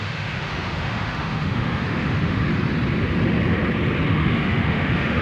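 Jet engines of a MiG-25 fighter: a steady rushing noise that slowly grows louder.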